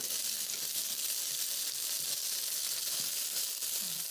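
Artichoke pieces sizzling in olive oil in a non-stick frying pan, a steady hiss, with a wooden spatula stirring them and tapping the pan a few times.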